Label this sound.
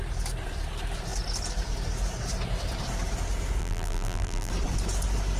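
jeep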